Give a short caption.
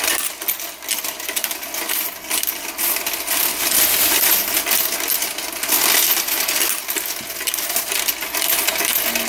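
Electric coin sorter running, with loose unsorted coins clinking through it and dropping into its stacking tubes in a dense, continuous stream.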